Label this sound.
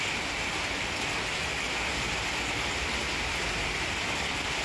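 noise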